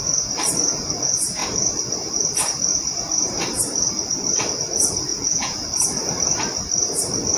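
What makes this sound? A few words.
insect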